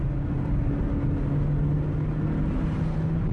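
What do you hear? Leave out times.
Car engine running hard on a race track lap.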